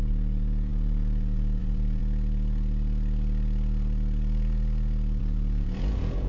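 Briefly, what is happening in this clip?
BMW E46 323Ci inline-six on its stock exhaust, running at steady revs.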